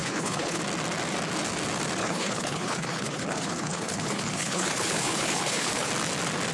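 Steady, dense rushing noise with a low rumble, which stops abruptly at the end.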